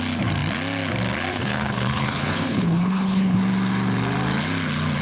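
Mega truck engine revving up and down over and over as the truck works through the dirt. It holds a steady pitch for about a second midway, then goes back to quick rises and falls near the end.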